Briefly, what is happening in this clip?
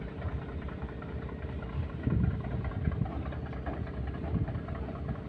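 Fishing boat's diesel engine running at a steady low speed, a constant drone with a few short louder knocks along the way.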